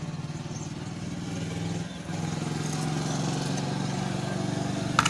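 An engine idling nearby: a steady low hum with an even pulsing beat. A couple of sharp metallic clicks near the end.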